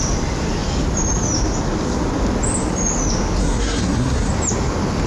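A bird calling repeatedly with short, high chirps that fall in pitch, about one every second. Under the chirps runs a steady low rumble.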